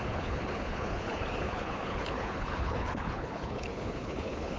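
Steady rushing of water below a dam spillway, an even wash of noise. A single sharp click comes about two and a half seconds in.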